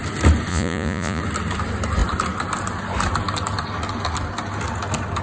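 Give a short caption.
Model MH4 steam locomotive hauling a mixed train along layout track: a steady running sound from the small electric motor and the wheels on the rails, with scattered light clicks.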